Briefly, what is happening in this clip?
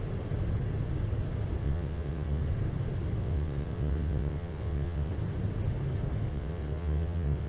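Steady low rumble heard inside a vehicle's cabin in a blizzard: engine and road noise mixed with wind buffeting the vehicle.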